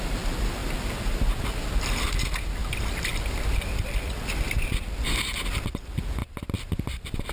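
Steady low rumble of wind on the microphone over flowing river water, with a quick run of clicks and knocks from handling about five and a half to six and a half seconds in.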